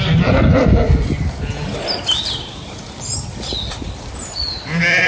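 Zwartbles sheep bleating: one bleat about half a second in and a louder, wavering bleat near the end. Short bird chirps in between.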